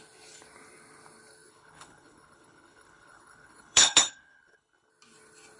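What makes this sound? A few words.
spoon and pot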